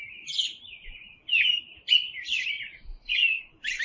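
A bird chirping: a run of about eight short, high chirps roughly half a second apart, stopping just after the picture cuts away.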